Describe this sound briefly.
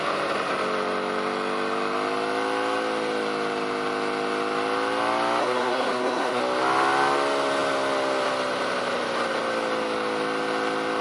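Motorcycle engine running at road speed under a steady rush of wind. Its pitch falls and climbs back again a few times as the throttle is eased off and reopened.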